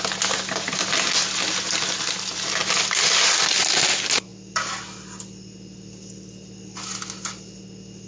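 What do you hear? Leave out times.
A plastic bag of granulated sugar crinkling and rustling as sugar is poured from it into a steel pot of liquid.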